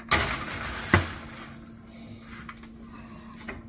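Metal baking tray with a wire rack being pushed onto an oven rack: two short metallic clanks about a second apart, then quieter faint shuffling, over a faint steady hum.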